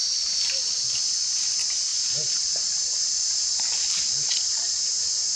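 Steady high-pitched insect chorus droning without a break, with a few faint soft rustles and taps beneath it.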